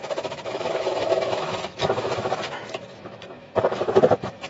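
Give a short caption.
The wooden end of a paintbrush handle scraping and rubbing over black gloss paint on a plastic Nerf blaster magazine, breaking and chipping the paint.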